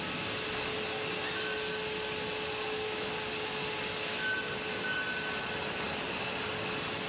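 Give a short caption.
Medium-frequency induction furnace running while melting a charge of baled scrap: a steady, even roar of noise with one constant hum-like tone held through it.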